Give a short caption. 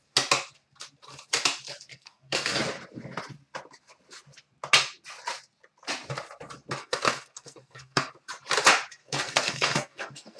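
A sealed hockey card box being torn open and unpacked by hand.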